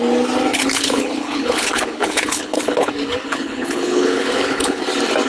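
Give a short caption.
Handling noise from fitting a ring light onto its tripod mount: scattered clicks, knocks and rustling of plastic parts.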